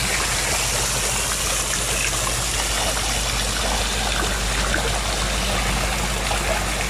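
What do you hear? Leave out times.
Water from a motor-pumped artificial cement rock waterfall falling in a thin sheet and a light spray into a pool, a steady splashing trickle like rain on the water, with a faint steady low hum underneath.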